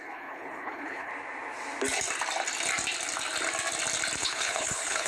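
A steady rushing, hissing noise that builds from the start and becomes louder and brighter about two seconds in, with a few dull low thumps beneath it.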